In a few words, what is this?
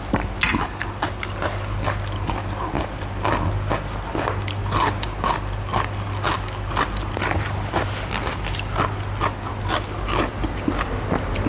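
chewing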